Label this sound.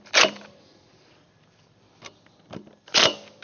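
cordless drill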